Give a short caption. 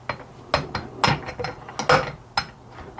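Scattered light clicks and knocks of small metal parts being handled as a jaw-type shaft coupling is fitted together inside a cast aluminium drive housing.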